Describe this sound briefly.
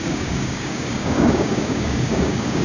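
Thunder rumbling over a heavy, steady downpour of rain.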